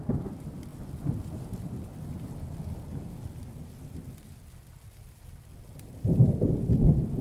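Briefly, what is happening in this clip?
Thunderstorm.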